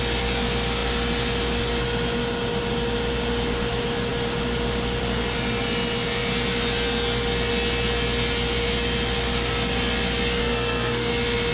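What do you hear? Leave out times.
Table saw running steadily with a constant whine as it cuts a sheet of furniture-grade plywood fed along its sliding table.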